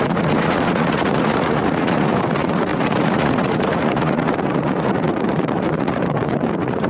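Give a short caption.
Steady, loud rush of wind buffeting the microphone at a moving vehicle's side window, mixed with the vehicle's road noise at speed.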